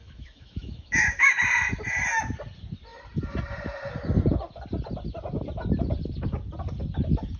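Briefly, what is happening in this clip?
Red junglefowl roosters crowing several times, with quieter clucking and calls in between.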